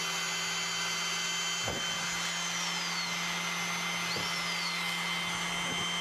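Corded electric drill running, its bit boring into hard OSB board, over the steady drone of an oscillating multi-tool and an air compressor left running. The combined machine noise holds at an even level, with a faint knock or two.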